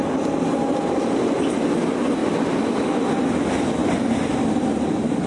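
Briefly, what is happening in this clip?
Green Cargo electric locomotive running light, with no wagons, passing close by on the track.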